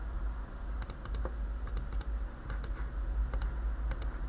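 Computer mouse clicking: a dozen or so short clicks, many in quick pairs and triples like double-clicks, over a steady low hum.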